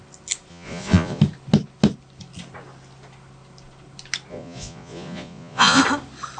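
A few sharp knocks of hard objects, four close together about a second in, over a low steady hum.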